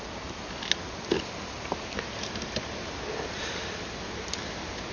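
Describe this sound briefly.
Fixed-blade bushcraft knife carving a notch into a wooden branch to shape a tent peg.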